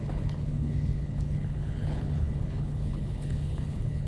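Room tone: a steady low hum with faint background hiss.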